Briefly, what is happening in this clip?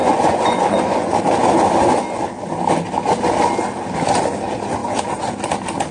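Popped popcorn poured from a paper microwave-popcorn bag into a bowl: a continuous rustle of popcorn tumbling out.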